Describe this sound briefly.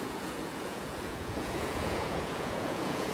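Sea waves breaking and washing over rocks on a rocky shore.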